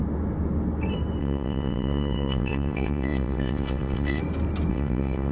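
Steady low rumble of a car on the move, its road and engine noise heard from inside the cabin, with a few faint high notes over it.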